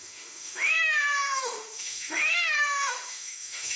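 Cat meowing twice while being bathed, each meow rising then falling in pitch, with water running in the background.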